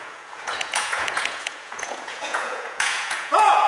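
Table tennis rally: a celluloid ball clicking quickly back and forth off the bats and table. A last sharp click comes about three seconds in, then a loud shout with a rising pitch.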